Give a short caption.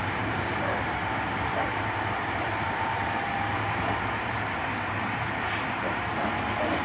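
Tobu 50090 series electric train running at speed, heard from inside the passenger car: a steady rumble with the wheels knocking over rail joints.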